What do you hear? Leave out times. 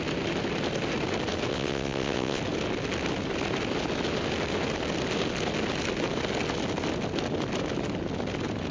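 Wind rushing over the microphone of a motorcycle-mounted camera at riding speed, with the motorcycle's running and road noise underneath.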